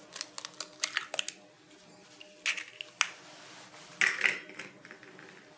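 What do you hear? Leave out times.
Two eggs cracked one after the other on the rim of a mixing bowl and opened over flour: a series of sharp taps and shell cracks, with softer knocks and handling in between.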